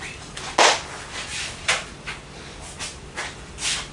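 Elastic bands snapping against a glass clip frame as it is clamped together: one sharp, loud snap just under a second in, then several fainter snaps and clicks.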